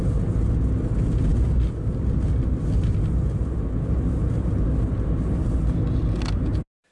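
A car driving along a country road, heard from inside the cabin: a steady, loud low rumble of engine and tyres that cuts off abruptly near the end.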